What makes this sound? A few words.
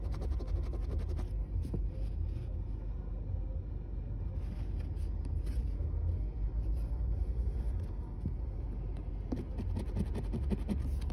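scratch-off ticket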